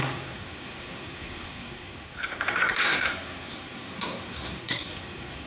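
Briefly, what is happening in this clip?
Steel knife blade clinking and rattling against a dish as it is handled.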